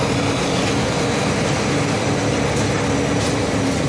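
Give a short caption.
Heavy diesel truck loaded with concrete piles climbing a steep hairpin in low gear.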